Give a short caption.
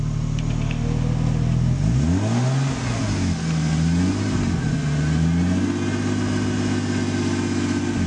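BMW E36 engine running at idle, its speed dipping and recovering several times and settling at slightly different steady speeds in between.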